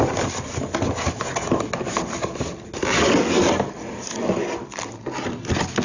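Cardboard box and plastic packaging rustling and scraping, with scattered knocks, as a boxed oscillating multi-tool is handled and lifted out. The rustling is loudest about two and a half seconds in.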